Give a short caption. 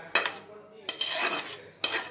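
A metal spoon scraping a kadai and clinking against a steel plate as cooked coconut burfi mixture is emptied out of the pan. There are repeated sharp clinks and several longer scrapes.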